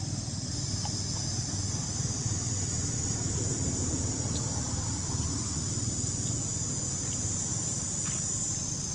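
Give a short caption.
Steady outdoor background noise: a constant high hiss over a low rumble, with a few faint ticks.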